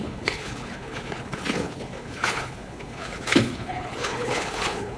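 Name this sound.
cardboard box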